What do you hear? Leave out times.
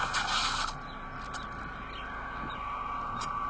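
Outdoor background noise picked up by a phone microphone.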